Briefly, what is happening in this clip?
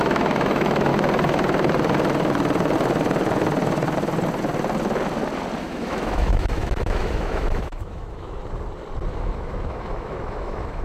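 AH-64 Apache attack helicopter passing low and close, its four-blade main rotor beating over the whine of its twin turboshaft engines.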